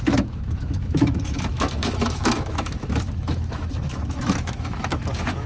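Small boat under way: a steady motor drone with water splashing and spattering against the hull.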